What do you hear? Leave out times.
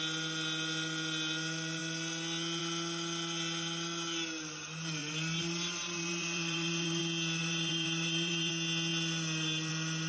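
Miller 2500 electric grain mill running steadily as it grinds rye into wholemeal flour.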